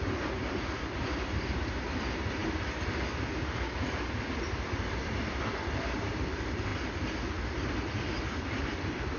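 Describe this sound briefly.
Long goods train of covered freight wagons rolling past at speed: a steady, unbroken rumble of wheels on rail.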